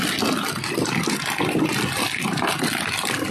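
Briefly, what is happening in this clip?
Water splashing and sloshing, an uneven churning without any steady pitch.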